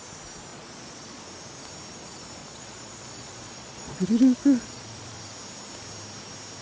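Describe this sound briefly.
Steady high-pitched insect buzzing.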